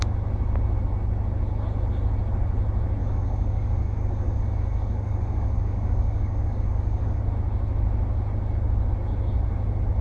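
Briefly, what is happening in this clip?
Steady low rumble of railway-station background noise.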